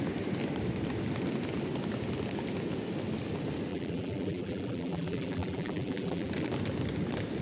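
Steady rain and wind in a storm: a dense, low rushing noise with many small scattered ticks of raindrops.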